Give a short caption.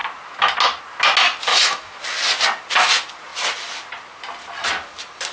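Irregular metal clanks and knocks from the cutter bar and mounting linkage of a 22 sickle mower being handled and fitted to the tractor.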